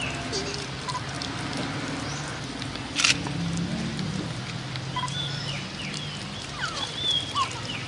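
Several short, high chirping calls over a steady low outdoor background, with one sharp click a little after three seconds in, which is the loudest event.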